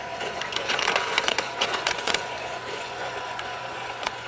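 Vertical slow juicer running: a steady motor hum under irregular cracking and crunching as the auger crushes pieces of apple and butternut squash, the crunching thickest in the middle.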